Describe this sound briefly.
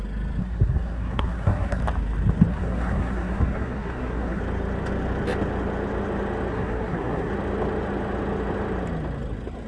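Car driving at low speed.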